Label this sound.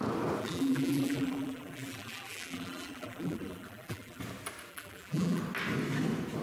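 chess pieces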